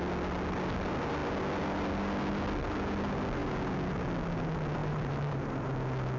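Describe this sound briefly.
Mitsubishi Galant VR-4 engine heard from inside the cabin at speed on a race track, with road and wind noise underneath.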